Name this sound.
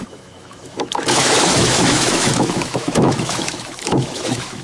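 fish splashing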